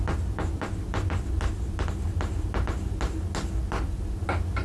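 Chalk clicking and tapping against a chalkboard as words and figures are written: a quick, irregular run of short sharp clicks, several a second.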